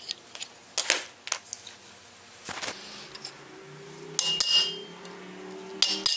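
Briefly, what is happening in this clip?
Steel clinking on steel plate and hammer taps ringing on an anvil, with several noisy scraping strokes on metal.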